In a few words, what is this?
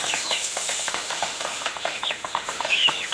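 chicken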